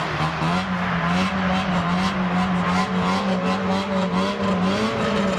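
Rally car engine running hard at high revs, its pitch climbing at the start, then holding with a slight waver and dipping near the end.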